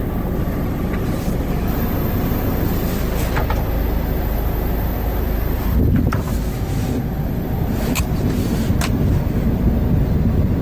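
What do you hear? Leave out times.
Kia Bongo truck's engine idling, heard inside the cab as a steady low rumble, with scattered clicks and knocks from the controls.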